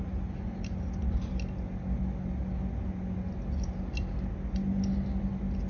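Small diecast model car handled and turned over in the fingers, giving a scattering of faint light clicks and ticks, in two clusters about half a second in and again from about three and a half seconds in, over a steady low hum.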